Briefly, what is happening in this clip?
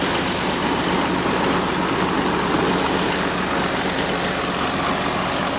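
International UD18 four-cylinder gas-diesel engine running steadily.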